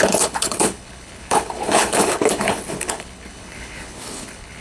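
Rapid clicking and clattering of small hard tools being rummaged through while someone searches for a screwdriver, stopping about three seconds in.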